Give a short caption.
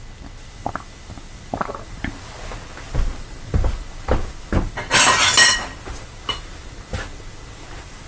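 Dishes being done.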